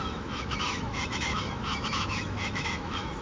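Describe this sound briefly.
Colombian chachalacas (guacharacas) calling.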